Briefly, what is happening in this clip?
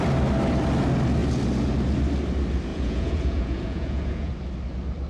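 Two EMD-engined Victorian Railways heritage diesel locomotives, a B class and an S class, running light.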